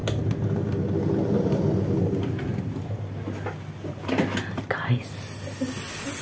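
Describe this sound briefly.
Hushed whispering.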